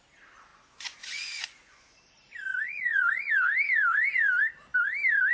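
Superb lyrebird mimicking man-made sounds. About half a second in comes a brief mechanical whirr, its copy of a camera's motor drive. From about halfway through, a loud car-alarm warble rises and falls about twice a second, broken once by a short gap.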